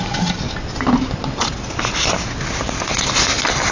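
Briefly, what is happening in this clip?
Handling a glass jar of folded paper notes.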